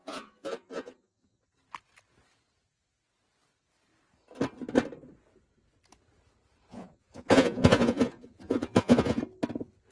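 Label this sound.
water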